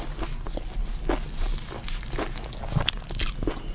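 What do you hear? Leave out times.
Close-miked eating of a pizza slice: chewing with many small wet clicks and crackles.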